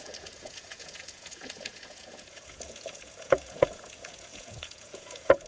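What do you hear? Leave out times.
Muffled underwater sound picked up by a GoPro in its waterproof housing as it is lowered on a fishing rod.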